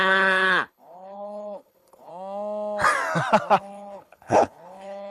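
Highland cattle mooing repeatedly: about five drawn-out, steady-pitched moos, the first and loudest at the very start, with a harsher, noisier call a little past halfway.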